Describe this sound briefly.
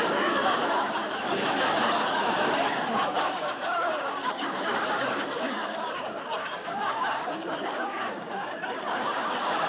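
Laughter from many people, like a sitcom laugh track.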